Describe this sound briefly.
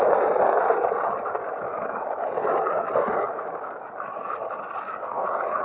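Small electric motor and gears of an RC rock crawler whining as it drives on gravel, towing an RC monster truck by a line, with tyre crunch on the stones.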